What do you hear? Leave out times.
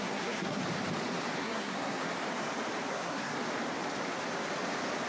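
Steady rush of a creek in flash flood, the floodwater running as a fast, churning torrent.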